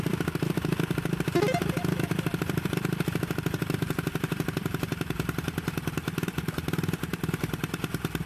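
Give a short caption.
1982 Honda Monkey Z50J's 49 cc single-cylinder four-stroke engine idling steadily through its newly fitted exhaust, a sound sample of the new exhaust.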